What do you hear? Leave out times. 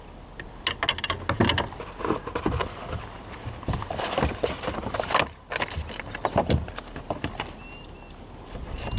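Irregular knocks, bumps and clatter from handling a fish and gear on a plastic kayak, some strokes sharp and loud, with short quieter gaps between them.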